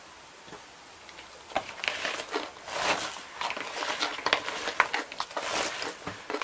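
Freshly shredded, salted white cabbage being squeezed and kneaded by hand in a bowl: a dense crisp crackling and rustling that starts about a second in.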